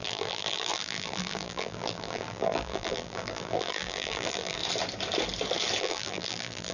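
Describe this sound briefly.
Hands opening a sealed box of baseball trading cards: the wrapper and cardboard packaging crinkling and tearing, with a steady run of irregular rustles and clicks as the inner boxes and cards are handled.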